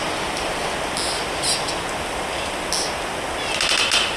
Vyžuonos, Lithuania, wind and trees
Wind rises, rain approaches. Half fallen trees cracking.
Utenos apskritis, Lietuva